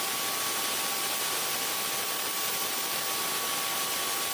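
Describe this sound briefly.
Tiernay TT10 small gas turbine running steadily while driving a generator: an even, loud rush of air with a few steady high whining tones.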